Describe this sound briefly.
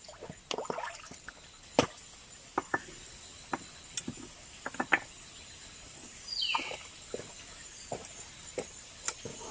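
Stones knocking and scraping as rocks are lifted from a shallow stream and stacked, heard as scattered sharp clacks with small splashes of water.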